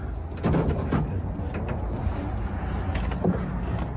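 Drawer of a steel Matco tool chest sliding on its runners about half a second in, then a shorter slide. A sharp knock comes near the end.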